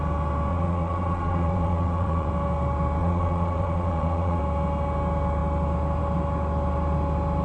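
An engine running steadily at an unchanging speed, with a low hum and a few steady whining tones.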